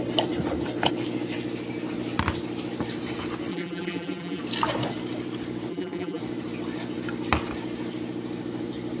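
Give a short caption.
An electric JML juicer's motor humming steadily, with short clinks and knocks of glassware here and there and juice being poured into glasses.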